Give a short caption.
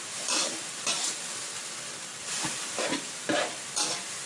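Fiddlehead fern and minced pork sizzling in a metal wok while a metal spatula stir-fries them, scraping and knocking against the pan at an irregular pace over a steady sizzle.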